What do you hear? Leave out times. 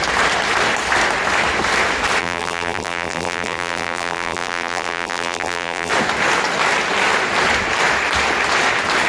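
A large theatre audience applauding.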